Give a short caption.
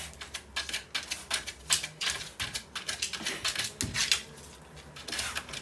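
A dog's claws scratching and scraping rapidly at a wooden floor and the base of a cabinet as it paws underneath to reach something hidden there. The clicks and scrapes come in a quick, uneven run.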